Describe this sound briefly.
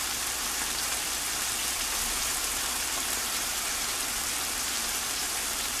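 Steady rain falling.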